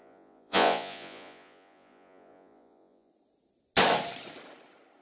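Two shots from an AR-15-style rifle, about three seconds apart, each a sharp crack followed by an echo that dies away over about a second.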